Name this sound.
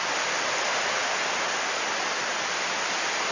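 rain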